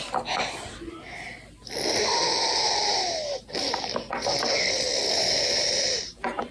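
A child making two long, breathy pretend nose-blowing sounds with her mouth, each about two seconds, the pitch falling under the hiss. Light handling clicks come just before.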